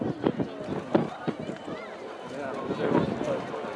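Distant aerial firework shells bursting, a quick series of sharp reports in the first half, mixed with the voices of spectators talking nearby.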